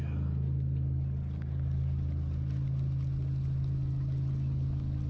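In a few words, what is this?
motor hum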